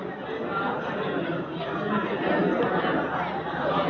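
Indistinct chatter of several voices overlapping in a large room, with no one voice standing out.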